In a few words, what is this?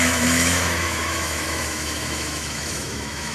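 ATV engine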